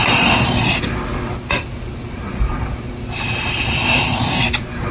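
Steel chisel blade rubbed along a wet 6000-grit Japanese waterstone: two soft, gritty strokes, one at the start and another about three and a half seconds in, with a single sharp click between them. It is the flat top face being honed to raise a small burr at the edge.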